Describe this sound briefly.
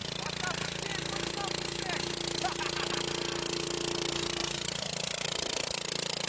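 Mini trike's small engine running while riding.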